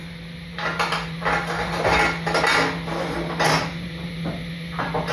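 Irregular metallic clinks and knocks as the BMW R1200RT's exhaust header pipes are handled and worked into position against the engine, over a steady low hum.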